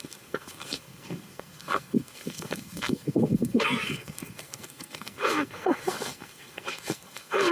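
Dachshund digging in dry, stony dirt with its front paws and nose in the hole: irregular scraping, crunching and scattering of soil, with the dog's snuffling breaths, busiest about halfway through.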